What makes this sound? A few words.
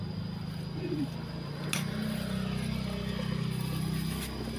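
cutters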